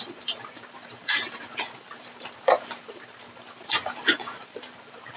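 Donkeys moving about in dry brush: irregular sharp clicks and snaps, about seven over a few seconds.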